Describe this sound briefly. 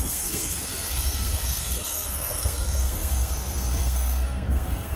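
Railway wheels squealing on the track as rail vehicles move through a freight yard: several thin, high, wavering squeal tones over a heavy low rumble.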